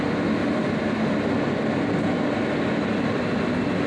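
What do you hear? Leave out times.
New York City subway train running, pulling along the platform and on into the tunnel: a steady rumble and clatter of steel wheels on the rails.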